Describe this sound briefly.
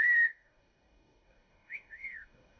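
African grey parrot whistling.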